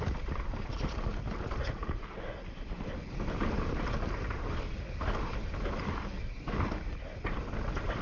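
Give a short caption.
Mountain bike rolling fast downhill over a dirt and rock trail: a steady rush of tyre and air noise with many quick knocks and rattles from the bike over bumps.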